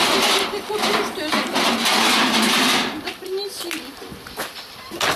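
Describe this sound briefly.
Hand cart carrying a galvanized metal tub: scattered knocks and scrapes as the tub is handled.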